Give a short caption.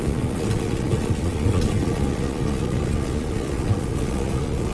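Steady whirring hiss from a Guru fit bike's flywheel resistance as a rider pedals it at a constant effort, with a few faint clicks.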